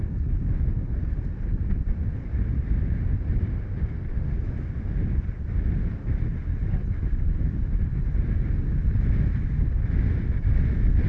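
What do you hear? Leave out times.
Wind buffeting the built-in microphone of a camera on a moving Yamaha motorcycle, a loud, steady rumble over the bike and road.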